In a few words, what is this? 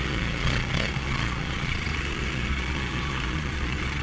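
motorcycle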